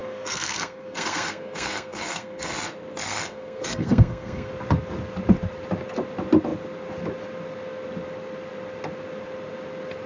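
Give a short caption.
Arc welding on steel roll-cage tubes.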